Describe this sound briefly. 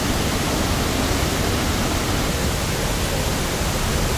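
Rainbow Falls on the Steel River: whitewater pouring over rock ledges and through boulder rapids, a steady rushing of water.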